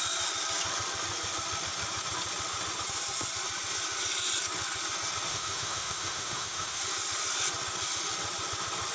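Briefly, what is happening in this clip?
Band saw running steadily, its blade cutting a curved profile through a thick wooden board.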